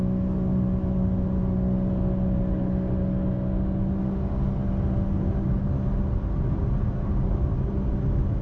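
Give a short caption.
Jetski engine running at a steady high speed, its drone holding an even pitch, over rushing wind and water noise.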